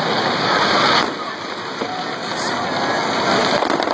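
Aerial fireworks shells bursting: a sharp bang about half a second in, then a quick cluster of bangs and pops near the end.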